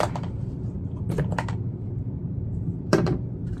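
A few light clicks and taps as a clear plastic note card box and the folded paper envelopes in it are handled, the loudest just after three seconds in.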